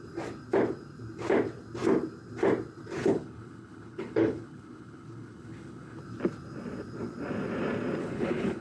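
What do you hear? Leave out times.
Kitchen knife chopping vegetables on a wooden cutting board. A few scattered chops come first.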